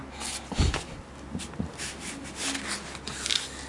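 Light scuffing and rubbing as a toddler gets down onto a tiled floor and crawls on hands and knees, with a dull thump about a second in.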